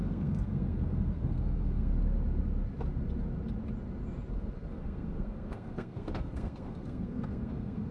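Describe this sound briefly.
Car engine and road noise heard from inside the cabin while driving: a steady low rumble, with a few faint knocks.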